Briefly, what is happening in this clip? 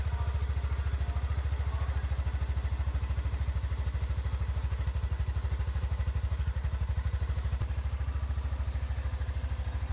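Honda Rincon 680 ATV's stock single-cylinder engine idling steadily just after start-up, with a low, even pulse.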